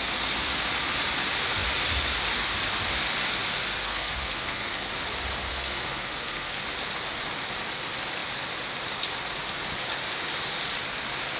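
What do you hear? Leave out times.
Heavy thunderstorm rain pouring steadily onto roofs.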